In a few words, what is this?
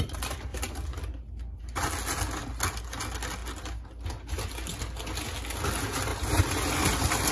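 paper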